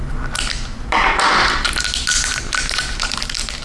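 Scissors snipping and stiff plastic wrapping being cut and pulled off a lipstick tube: a run of sharp clicks and crackles, with a denser crinkling rustle about a second in.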